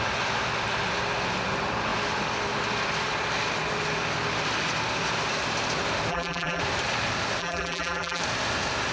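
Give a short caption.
John Deere combine harvesting soybeans close by: its engine and threshing machinery make a steady, loud, even mechanical noise that does not let up.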